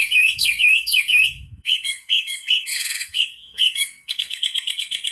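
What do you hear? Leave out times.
Chinese hwamei singing: long runs of fast, tightly spaced repeated notes and rolling trills, delivered in several long bursts with short pauses between them.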